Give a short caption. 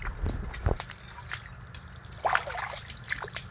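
Wet mud and shallow water squelching and splashing in irregular short bursts of sound as a metal crab hook is worked into a mud crab burrow.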